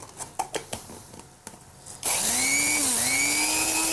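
Electric blade coffee grinder grinding whole coriander and anise seed: a few clicks as the lid goes on, then about two seconds in the motor starts suddenly and runs with a loud, steady whine. The whine's pitch dips briefly about a second after it starts.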